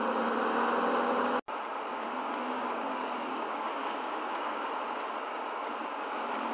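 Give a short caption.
Steady road and engine noise inside a moving car's cabin.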